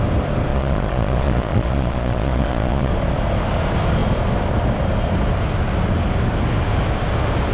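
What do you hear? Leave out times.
Riding on a motorcycle taxi in city traffic: the motorcycle's engine running under a loud, steady rush of road and wind noise, with faint steady engine tones.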